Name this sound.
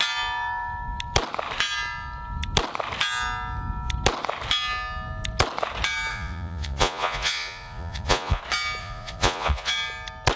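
steel target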